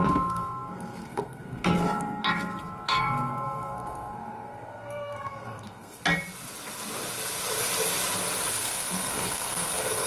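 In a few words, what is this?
frying onions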